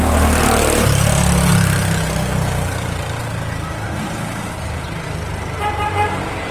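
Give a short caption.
Road traffic passing.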